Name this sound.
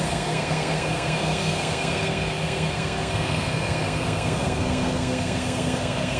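jet airliner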